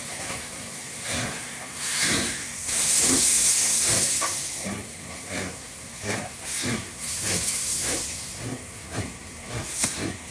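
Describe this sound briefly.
LMS Royal Scot class 4-6-0 steam locomotive 46115 Scots Guardsman pulling away from a stand, steam hissing from its open cylinder drain cocks.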